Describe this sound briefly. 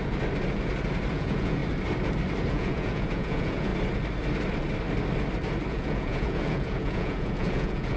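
Heavy rain falling, mixed with the running engines of vehicles in traffic: a loud, steady noise.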